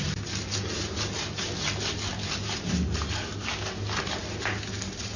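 Hands rubbing and scrubbing a wet cat's soaked fur: a run of short, soft rubbing strokes over a steady low hum.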